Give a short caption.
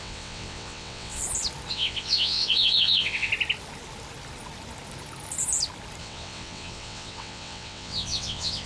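Wild birds calling in about six scattered bouts of high, quick chirps, trills and short sliding whistles.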